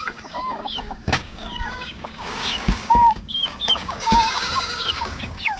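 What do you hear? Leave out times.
Several chickens clucking and squawking in repeated drawn-out calls, with many short taps and knocks mixed in.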